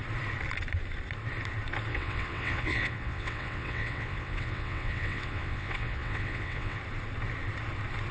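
Mountain bike rolling fast over bumpy grass, heard from a handlebar-mounted camera: a steady rush of wind on the microphone with a low rumble from the tyres. Sharp rattles and knocks from the bike and its mount come about a second in and again near three seconds.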